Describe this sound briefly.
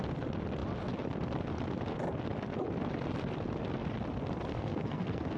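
Wind buffeting the microphone and water rushing along the hull of a Maxi 72 racing yacht sailing fast upwind, with a few short clicks from the deck now and then.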